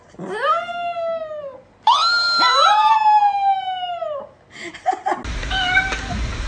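Chihuahua howling: several long howls that rise and then slide down in pitch, two overlapping about two and a half seconds in. Near the end the howling stops and a noisier background with a few faint tones takes over.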